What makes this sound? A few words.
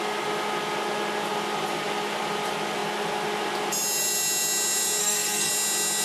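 welder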